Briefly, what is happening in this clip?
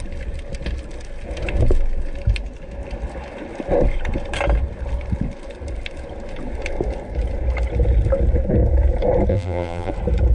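Underwater sound picked up by a speargun-mounted camera: a low rumble of moving water with scattered clicks and knocks from handling the gun and line.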